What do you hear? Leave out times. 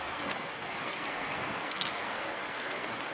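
Steady trickling and lapping of shallow water over a rocky reef, with scattered small ticks and clicks.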